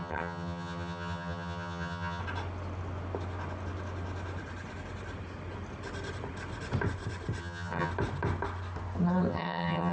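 Coloured pencil scratching across paper in shading strokes, over a faint steady hum; the strokes get sharper and more frequent about six and a half seconds in.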